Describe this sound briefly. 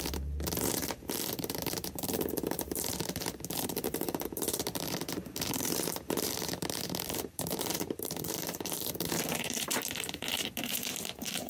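Backs of fingernails scratching and tapping rapidly over an object, a dense crackly run of strokes broken by brief pauses.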